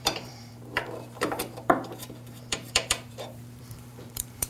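Metal wrenches clinking and tapping against the lock nuts on a thickness planer's table adjustment screws as the nuts are loosened: a string of irregular sharp clicks, some ringing briefly.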